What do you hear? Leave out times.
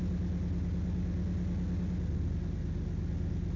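2007 Dodge Ram's 5.7 L Hemi V8 idling just after start-up, heard at the exhaust pipe through new DynaTech SuperMaxx long-tube headers, Magnaflow cats and a cat-back exhaust.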